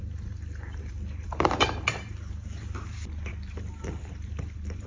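Small cubes of dry cat food poured from one bowl into another, a brief rattling clatter about one and a half seconds in, followed by a few faint clicks.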